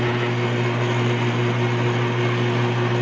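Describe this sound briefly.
Benchtop drill press running at steady speed: an even motor hum with a hiss over it.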